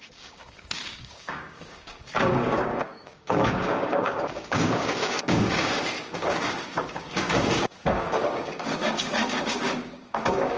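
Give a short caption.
Hammer blows on nails and long wooden boards knocking and clattering as they are handled and set up, many sharp irregular impacts.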